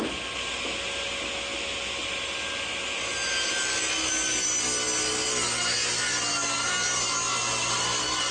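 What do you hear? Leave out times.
Laguna F1 Fusion table saw, running on 220 V, ripping thick white oak over several passes, the blade cutting steadily through the hardwood.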